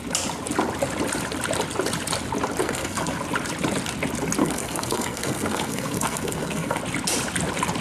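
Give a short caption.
HHO gas from a 354-plate electrolysis generator bubbling through water, a dense crackling, gurgling fizz.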